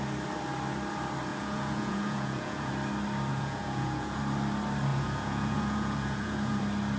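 Drive motor of a four-wheeled robot vehicle running steadily as it creeps along: a continuous low hum with a faint higher whine.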